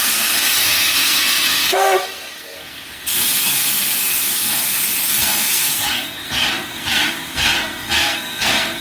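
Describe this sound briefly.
2-8-0 Consolidation steam locomotive, No. 93.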